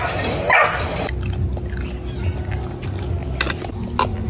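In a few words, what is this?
dog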